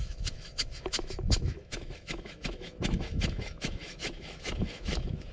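A dense, irregular run of scraping and rubbing clicks, several a second, with a few dull low knocks among them, thinning out near the end.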